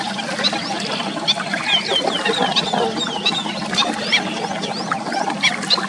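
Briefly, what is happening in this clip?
Wetland ambience: a steady low hum under a constant scatter of short chirps and ticks from small animals.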